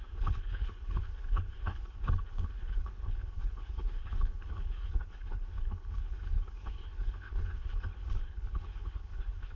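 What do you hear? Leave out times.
A runner's footfalls on a dirt forest trail, picked up by a body-worn camera, with wind rumbling on its microphone.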